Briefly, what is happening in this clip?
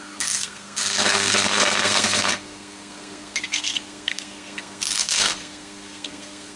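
High-voltage arc from a microwave oven transformer buzzing and crackling across the ends of MIG welding wire, burning the wire, in several bursts.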